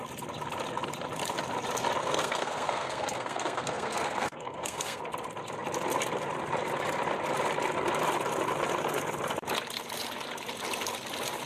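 A train of coupled plastic toy dump trucks rolling over rough, muddy concrete, the plastic wheels and trailers giving a steady rattling rumble that shifts slightly twice.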